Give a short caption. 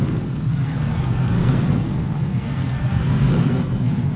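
Stand-on zero-turn lawn mower running steadily while cutting tall, overgrown grass.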